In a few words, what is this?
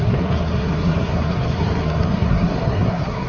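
excavator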